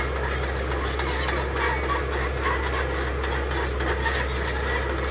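Komatsu crawler bulldozer's diesel engine running steadily under load as its blade pushes gravel, with a light clatter of tracks and stones.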